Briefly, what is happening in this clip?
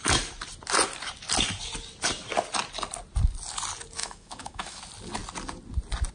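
Hands handling small plastic slime containers and pulling soft clay from a plastic tray: scattered clicks and taps.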